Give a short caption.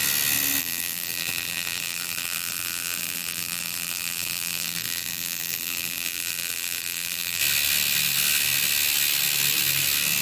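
Electric tattoo machine buzzing steadily as the needle works ink into the skin of a forearm.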